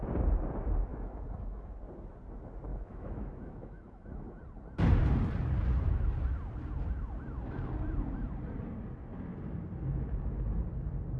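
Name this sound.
rumble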